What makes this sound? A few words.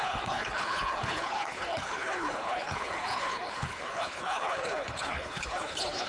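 basketball dribbling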